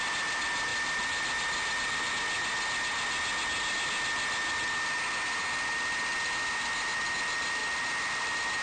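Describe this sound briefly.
DUMORE toolpost grinder, a high-speed grinder running at about 30,000 RPM, grinding the face of a small Briggs & Stratton engine valve turning in the lathe chuck, dry with no coolant. Steady high whine over a hiss of grinding.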